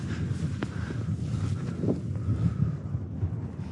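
Wind buffeting the microphone: a continuous, uneven low rumble, with a single faint click just under a second in.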